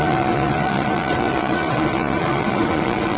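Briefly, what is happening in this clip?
Steady electric motor hum of a Mikron WF 31 C tool milling machine running.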